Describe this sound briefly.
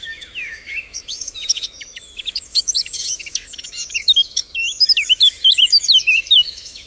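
Songbirds singing and chirping.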